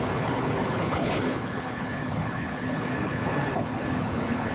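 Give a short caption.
Diesel engine of a Scania R480 eight-wheel hook-lift truck running while the hydraulic arm tips its container.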